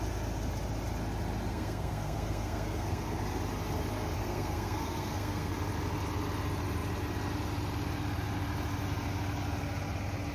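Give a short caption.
Massey Ferguson 260 Turbo tractor's diesel engine running steadily under load, driving a large wheat thresher through its PTO shaft, the thresher drum spinning as it threshes wheat.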